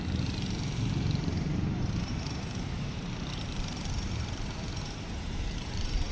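Steady outdoor background noise: a continuous hiss with an uneven low rumble, and one short knock about three and a half seconds in.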